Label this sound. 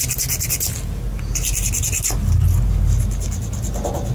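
nail file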